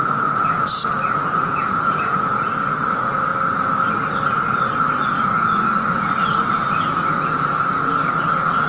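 Steady high drone of a periodical cicada chorus, with one short, harsh buzz about a second in from the poked periodical cicada protesting at being touched.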